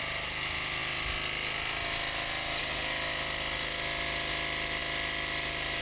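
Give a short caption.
Briggs & Stratton 6.5 hp petrol engine running steadily, driving a hydraulic log splitter, its note shifting several times as the splitter works.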